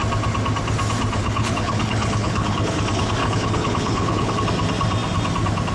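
TVS Apache RTR 160's single-cylinder four-stroke engine idling steadily, a low hum with a fast, even ticking over it, while it runs with engine-flush oil added to the crankcase.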